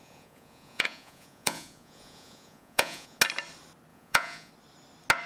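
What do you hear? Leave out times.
A ball-peen hammer tapping the brass pins of a wooden knife handle.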